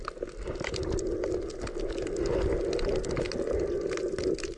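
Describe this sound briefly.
Muffled underwater sound picked up by a camera in its waterproof housing as a snorkeler swims over a reef: a steady low water hum with scattered clicks and knocks.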